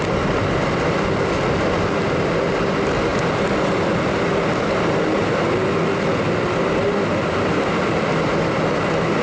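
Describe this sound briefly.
Airbus A320-200's IAE V2500 turbofan engines running at taxi power, heard inside the cabin: a steady drone with a few steady humming tones that holds level while the aircraft taxis.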